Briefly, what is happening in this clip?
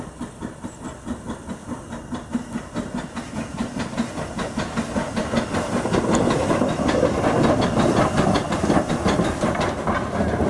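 Hunslet 'Austerity' 0-6-0ST saddle-tank steam locomotive running light, its exhaust chuffing in steady beats over a hiss of steam from the cylinder drain cocks.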